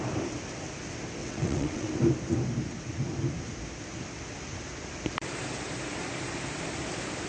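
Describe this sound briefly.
Heavy rain falling steadily on pavement and parked cars.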